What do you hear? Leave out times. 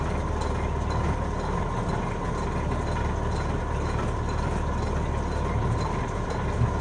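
Shrimp trawler's engine running steadily.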